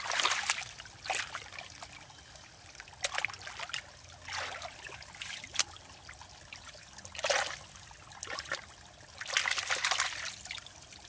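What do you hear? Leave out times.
Muddy water sloshing and splashing in irregular bursts as bare feet and hands move through a shallow mud pool, groping in the mud for fish.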